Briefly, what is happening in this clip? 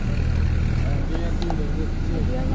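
A steady low engine hum, like a vehicle idling close by, under faint background voices.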